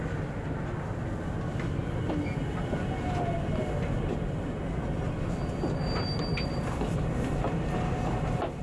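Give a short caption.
JR West 521 series electric train braking into a station and slowing to a stop.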